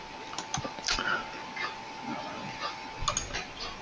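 Computer mouse clicks: one sharp click about a second in, a few fainter ones around it, and a short cluster of soft clicks near the end, over quiet room tone.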